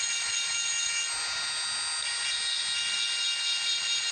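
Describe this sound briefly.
Handheld electric rotary tool running steadily at high speed with a high-pitched whine, its small bit grinding the aluminium vane of a mechanical air flow meter to smooth the spots where the flap catches so it swings freely.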